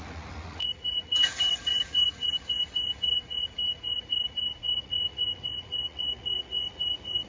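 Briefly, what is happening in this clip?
A diesel city bus pulls away along the road amid light traffic.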